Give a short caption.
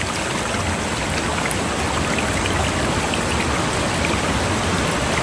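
Mountain river rushing over boulders in a small cascade: a steady, even water noise with scattered small splashes and droplet ticks.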